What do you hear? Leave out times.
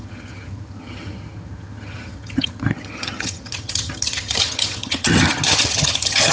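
Foil wrapper of a Panini Select soccer card pack crinkling and tearing as it is ripped open by hand.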